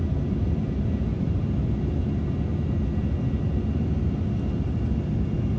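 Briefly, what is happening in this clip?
Steady roar of an Embraer 190's twin GE CF34-10E turbofans and rushing air, heard inside the passenger cabin, with a faint high steady whine over the low rumble.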